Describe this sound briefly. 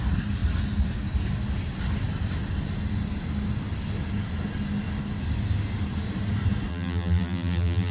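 Loaded ethanol tank cars of a freight train rolling past close by: a steady rumble of steel wheels on rail with occasional sharp clicks.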